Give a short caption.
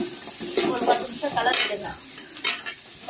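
Food sizzling in hot oil in a kadai while being stirred.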